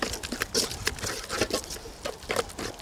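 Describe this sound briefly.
Wire whisk beating a wet grated-potato and mash batter in a stainless steel bowl: a quick, irregular run of quiet clicks and scrapes of the whisk against the bowl.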